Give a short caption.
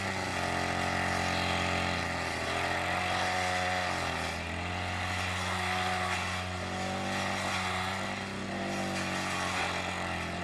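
A small engine running steadily, its pitch gently rising and falling.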